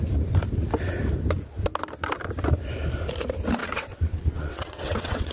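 Wind rumbling on the microphone, with scraping and repeated knocks of handling noise as the phone is moved about close to the railing.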